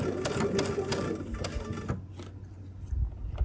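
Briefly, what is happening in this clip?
Domestic sewing machine stitching a short run.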